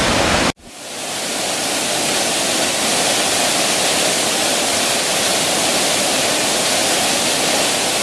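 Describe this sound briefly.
Whitewater of a waterfall and rapids rushing through a narrow rock gorge, a steady rushing noise.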